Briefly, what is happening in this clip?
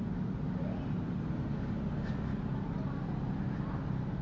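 Kawasaki Z900's inline-four engine idling steadily through an aftermarket underbelly exhaust.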